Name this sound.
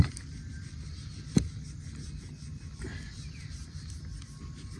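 knife on wood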